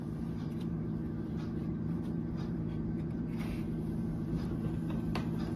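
Knife cutting a tray of set besan sweet into pieces: faint scraping strokes, with a couple of light clicks near the end, over a steady low hum.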